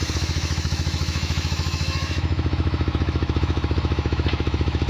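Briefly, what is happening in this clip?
Homemade table circular saw driven by a stationary engine, the engine running steadily throughout.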